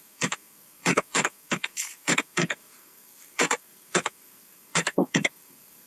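Computer keyboard keys tapped one at a time at an uneven, unhurried pace while digits are typed; many keystrokes come as close double clicks.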